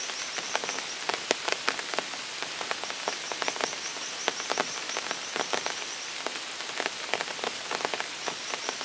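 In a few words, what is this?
rain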